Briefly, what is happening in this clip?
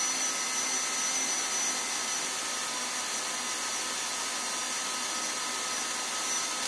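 Electric stand mixer with a center-post bowl and dough hooks kneading soft pretzel dough.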